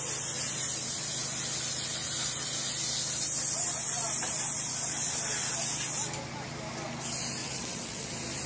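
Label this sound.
spray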